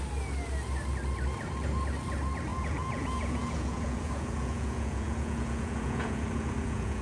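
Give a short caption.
Caterpillar 320D excavator's diesel engine running steadily under load as the hydraulics work the boom and bucket.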